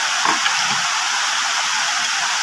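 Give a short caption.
A steady, even hiss.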